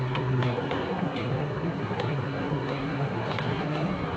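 Light, irregular clicks and taps, roughly two a second, from paper lens envelopes being opened and plastic spectacle lenses being handled and set down on a table. A steady low hum runs underneath.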